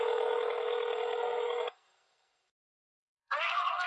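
Telephone ringback tone heard down the line: one steady ring lasting about two seconds, then a pause, as the call waits to be answered. A voice comes on the line near the end.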